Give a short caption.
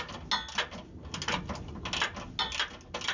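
3/8-inch ratchet clicking in short runs as its handle is swung back and forth, loosening a 13 mm bolt on the fuel filter mounting bracket.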